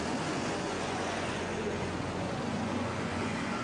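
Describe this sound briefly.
Road traffic.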